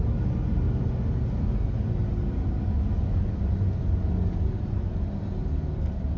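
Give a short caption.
Cabin noise of a Mercedes-Benz Tourismo diesel coach on the move.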